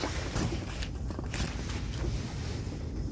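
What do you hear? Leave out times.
Steady low rumble with uneven rustling and handling noise close to the microphone, and a few sharp knocks.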